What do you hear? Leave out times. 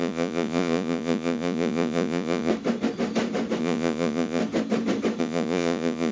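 Narrow-gauge steam locomotive 101 working under steam, its exhaust beats coming faster as it gathers speed.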